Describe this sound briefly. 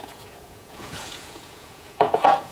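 Hands handling a plastic camera enclosure, with faint rubbing and small clicks.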